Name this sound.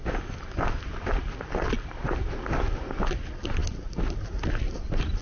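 footsteps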